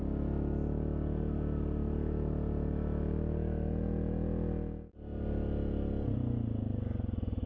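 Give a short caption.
Yamaha ATV's single-cylinder engine running steadily under load on a trail, in four-wheel-drive low.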